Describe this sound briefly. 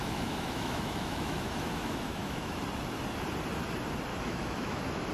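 Water pouring over a low-head dam spillway: a loud, steady rush of falling water.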